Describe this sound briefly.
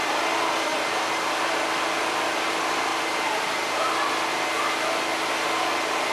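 Many indistinct voices murmuring over a steady background noise, with a constant low hum throughout.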